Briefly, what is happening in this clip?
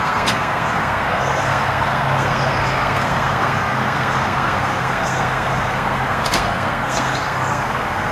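Steady outdoor background hiss with faint, scattered bird chirps and a faint low hum that comes and goes.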